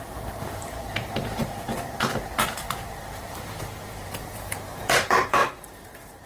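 Light clicks and taps of cards being handled on a wooden tabletop, with three loud sharp clicks close together about five seconds in.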